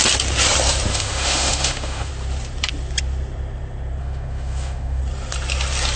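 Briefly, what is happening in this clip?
Low, steady idling hum, most likely the minibus's own engine heard from beneath the chassis.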